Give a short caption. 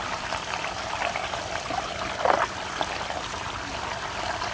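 Water of a large whirlpool rushing and swirling down into its vortex, a steady splashing hiss with a few brief louder splashes.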